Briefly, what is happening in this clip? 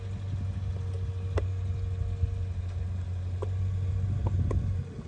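A motor vehicle engine running steadily.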